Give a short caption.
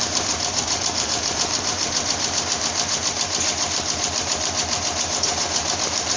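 Computerized pattern sewing machine stitching thick webbing strap, its needle running at a fast, steady, even rate.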